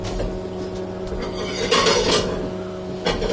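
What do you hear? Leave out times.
Kitchenware clattering as dishes and utensils are handled at the stove.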